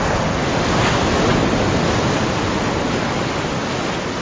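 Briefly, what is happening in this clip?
Sea waves washing in.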